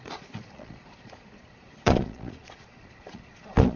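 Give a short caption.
Volkswagen New Beetle running as it pulls in and stops, with a few light clicks.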